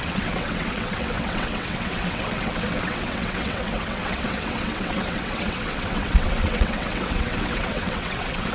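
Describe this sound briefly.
A small garden-pond waterfall splashing steadily over rocks into the pond.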